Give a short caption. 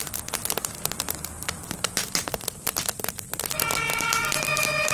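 A burning garden shed crackles with many sharp pops and cracks.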